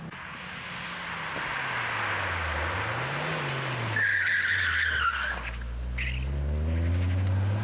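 Ford Focus RS500's turbocharged five-cylinder engine under hard driving through a hairpin. The revs rise and fall before the bend, the tyres squeal for about a second about halfway through, and then the engine pulls steadily higher as the car accelerates out.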